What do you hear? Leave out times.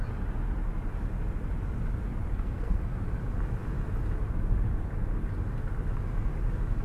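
Steady low rumble of a car driving slowly along a city street, heard from inside the cabin: engine and tyre noise with no sharp events.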